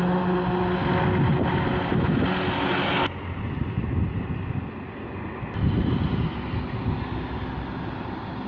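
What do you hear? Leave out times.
Heavy diesel goods trucks passing close on a highway. The engine drone and tyre noise swell as each truck approaches and fade as it goes by, over several passes with abrupt cuts between them.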